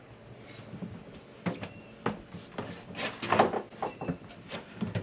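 Irregular knocks, bumps and rustling from someone shifting about in a cramped fibreglass compartment while handling the camera, loudest about three and a half seconds in.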